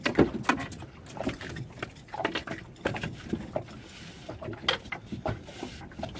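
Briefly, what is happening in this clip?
Choppy lagoon water slapping against the hull of a small open boat, with irregular knocks and splashes.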